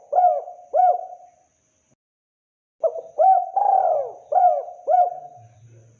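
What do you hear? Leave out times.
Spotted dove cooing.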